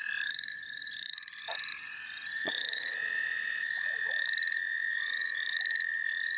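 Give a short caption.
Spring chorus of frogs and toads calling: a long, unbroken high trill, typical of American toads.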